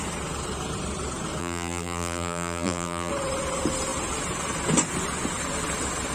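John Deere 5405 tractor's three-cylinder diesel engine running steadily as it pulls a fully loaded trolley past, with four short knocks at irregular intervals.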